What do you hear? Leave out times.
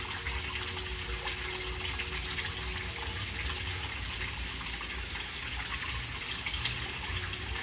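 Steady splashing of water pouring into a small koi pond from an inlet at its back corner, a continuous even rush with a low rumble beneath.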